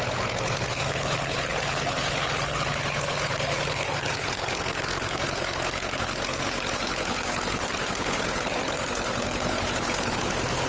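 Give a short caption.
Farm tractor engines running steadily at low speed, their pitch shifting a little now and then, as tractors tow the pulling sled back down the track and move up to hook on.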